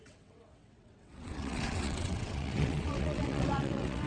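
Loud rumbling noise that starts abruptly about one and a half seconds in: wind buffeting the phone's microphone, mixed with road traffic.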